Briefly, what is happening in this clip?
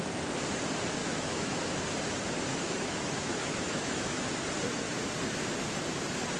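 River rushing over boulders in whitewater rapids: a steady, loud rush of water.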